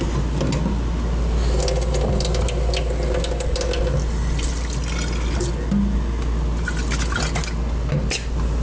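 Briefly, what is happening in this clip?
Glassware and dishes clink.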